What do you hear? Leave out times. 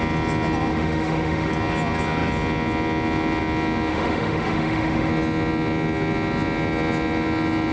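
Boeing 737-800's CFM56-7B turbofan engines running at climb power, heard from inside the cabin beside the wing: a loud, steady drone with several steady humming tones that do not change.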